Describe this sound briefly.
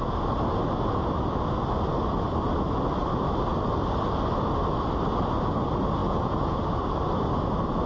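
Steady, muffled road and wind noise of a car driving, unchanging throughout.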